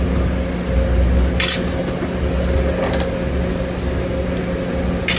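Smartphone camera shutter sound, twice, nearly four seconds apart, over a faint steady hum.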